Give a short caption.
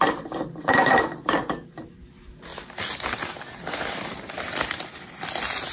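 Powdered milk being scooped from a plastic bag and poured through a plastic funnel into a glass jar.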